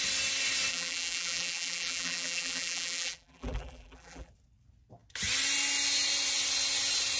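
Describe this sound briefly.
Electric power tool motor running steadily with a steady hum. It cuts off abruptly a few times and starts up again, its pitch rising briefly as it comes back up to speed.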